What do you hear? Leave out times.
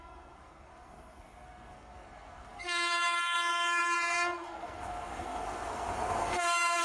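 Indian Railways locomotive horn sounded in two long blasts.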